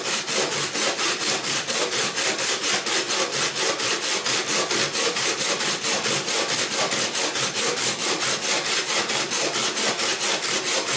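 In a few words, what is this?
buck saw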